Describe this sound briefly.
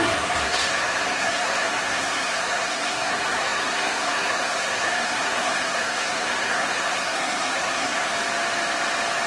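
Computer cooling fans running with a steady whir and a constant pitched hum, most likely the Mac Pro tower's fans.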